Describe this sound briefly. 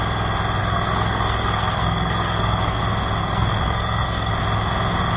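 Yamaha TDM 850 motorcycle's parallel-twin engine running as the bike rides along.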